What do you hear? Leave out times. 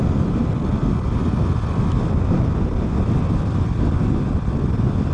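Steady wind rumble and road noise on the camera of a Honda Pop 110i motorcycle riding at road speed.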